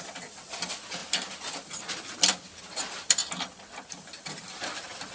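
A thin sheet-metal repair patch cut from an old bonnet, scraping and clicking against a rusted car body panel as it is pressed into place by hand: an irregular series of sharp metallic clicks and short scrapes.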